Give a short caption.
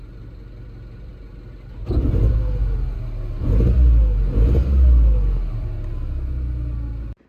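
Mini Cooper S R56's 1.6-litre turbocharged N18 four-cylinder engine idling steadily.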